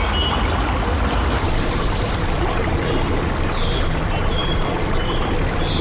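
River water rushing and babbling over a shallow riffle, a steady wash with a low rumble beneath it. A few faint high chirps come through near the start and again later.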